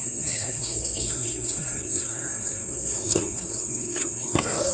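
Steady high-pitched insect drone over faint outdoor background noise, with two brief clicks in the second half.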